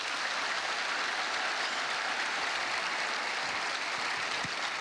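Large crowd applauding: a steady, even wash of clapping that holds at one level throughout.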